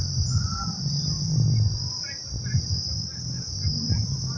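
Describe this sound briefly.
Insects chirring in one steady, unbroken high-pitched band, with a low uneven rumble underneath.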